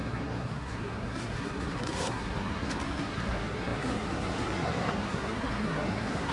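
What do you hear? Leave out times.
Steady road traffic noise from a busy street.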